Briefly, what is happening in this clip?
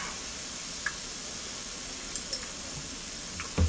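Hanwoo beef and shiitake mushrooms sizzling on a tabletop grill pan: a steady frying hiss.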